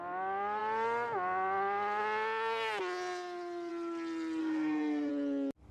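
A high-revving engine accelerating through the gears. Its pitch climbs, drops at a shift about a second in, climbs again, and drops at a second shift about two and a half seconds in. It then sinks slowly as it backs off, and cuts off abruptly near the end, where wind and engine noise from the ride take over.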